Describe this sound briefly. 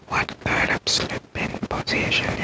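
A person whispering in short breathy phrases.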